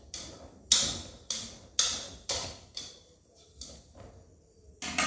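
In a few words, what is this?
kitchen utensil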